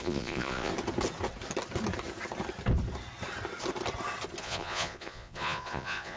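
Handling noise from a handheld camera jostled as someone hurries through woods: irregular rustling and knocks, with one loud thump about three seconds in.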